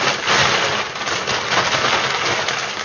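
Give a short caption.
Clear plastic bag rustling and crinkling as a tripod is slid out of it, with irregular louder crackles.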